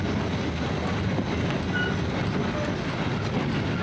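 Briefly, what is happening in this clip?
Long freight train of open goods wagons hauled by steam locomotive 86 001, rolling past: a steady rumble of wheels with clatter over the rail joints.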